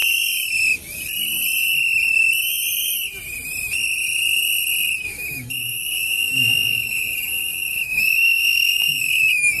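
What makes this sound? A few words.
whistle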